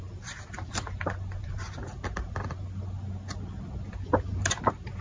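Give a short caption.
Pages of a paperback book being turned and handled: repeated paper rustles and flicks, with low handling bumps.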